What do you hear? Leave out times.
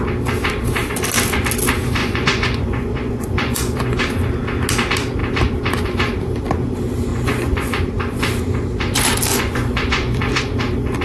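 Light plastic clicks and clatter as black LEGO Technic pins are handled and pressed into the holes along the edge of a tan LEGO baseplate frame. Short sharp clicks come irregularly, a few of them louder.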